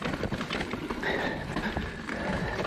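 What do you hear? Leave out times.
Mountain bike ridden over rough, rooty ground: a rapid, irregular clatter of knocks and rattles from the bike, over a steady low rumble of wind on the microphone.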